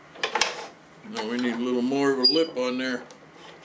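Sharp metallic clicks, one about half a second in and one at the end, as a wood lathe's tool rest is set and clamped. Between them, a man's voice makes about two seconds of wordless sounds.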